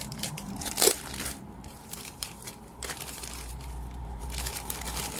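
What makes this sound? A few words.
plastic wrapping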